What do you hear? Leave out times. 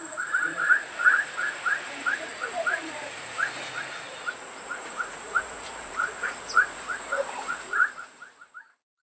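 Forest ambience.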